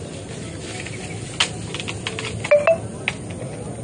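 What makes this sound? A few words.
clicks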